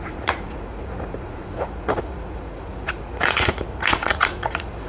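A deck of tarot cards being handled and shuffled: a few soft ticks, then two quick flurries of sharp card clicks about three and a half and four seconds in.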